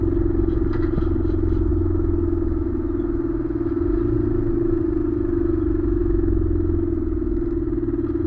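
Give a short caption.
Container truck's diesel engine and drivetrain droning steadily at highway cruising speed, with road rumble from the tyres and skeletal trailer.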